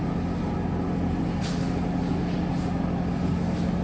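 Steady low mechanical hum, with a couple of faint soft ticks about one and a half and three seconds in.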